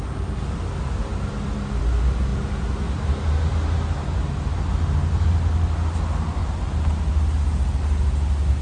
Soundscapes > Indoors
Inside apartment building
In this recording, i'm located inside a living room. It is so quiet you could hear a pin drop. You are still able to pick up the sounds of cars driving by because I'm sitting next to the balcony.